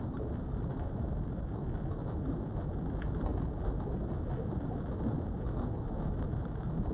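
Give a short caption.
Steady low rumbling background noise with a few faint clicks.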